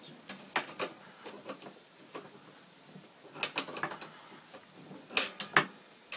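Scattered metallic clicks and clinks, about ten spread irregularly: a spanner fitting onto and turning the top nut on the priming tube of a shotshell reloading press, with the tube held in locking grips.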